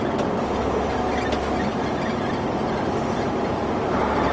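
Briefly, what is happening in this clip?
Cab interior of a Mercedes-Benz Actros 1848 lorry on the move: the diesel engine runs under a steady haze of road and tyre noise.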